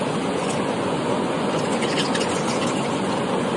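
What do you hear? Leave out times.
Shallow rocky stream running steadily over a small cascade, with light splashing as hands rinse snails in the water at the edge.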